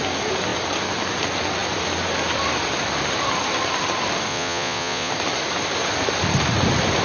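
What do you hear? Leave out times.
Steady rushing hiss like rain or running water.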